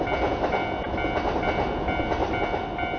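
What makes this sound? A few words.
level crossing bell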